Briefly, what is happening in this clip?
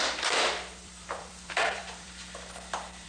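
Knocks and thumps of a skateboard being handled and stepped onto on carpet.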